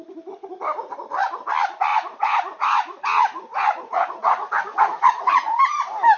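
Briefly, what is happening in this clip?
Chimpanzee pant-hoot: a few low hoots.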